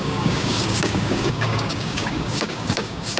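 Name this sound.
knife chopping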